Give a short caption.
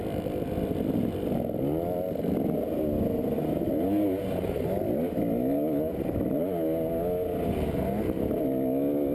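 Dirt bike engine heard from the bike itself while riding a rocky trail, the revs rising and falling constantly as the throttle is worked.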